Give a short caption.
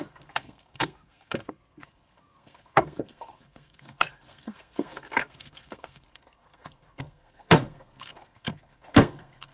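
Steel cleaver chopping through a raw pork leg and trotter on a thick wooden chopping block: a long run of sharp chops at irregular spacing, some coming in quick pairs.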